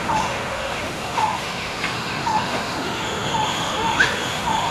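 Birds calling in outdoor ambience: one bird repeats a short note about once a second, among scattered higher chirps and a thin steady high whine.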